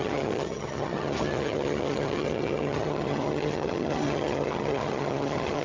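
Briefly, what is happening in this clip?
Indian Railways express passenger coaches passing close by at speed: a steady, loud rolling noise of steel wheels on the rails.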